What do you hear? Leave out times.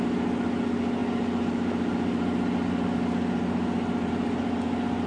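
A fishing boat's engine idling with a steady drone and a strong low hum.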